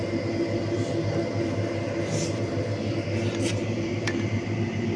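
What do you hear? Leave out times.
Steady machine hum of a running ductable air-conditioning unit, a constant drone with several fixed tones over a rushing noise.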